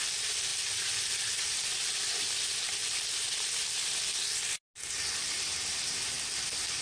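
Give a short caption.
Pork ribs searing in hot lard in a large pot, a steady sizzle.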